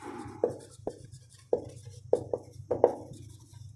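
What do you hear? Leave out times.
Marker pen writing on a whiteboard: a run of short, irregular squeaks and taps as the tip forms each letter.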